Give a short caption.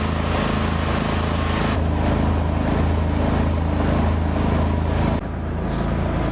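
Mud Buddy Sport HDR 37 EFI mud motor's air-cooled V-twin running steadily at speed, pushing a flat-bottom boat on plane.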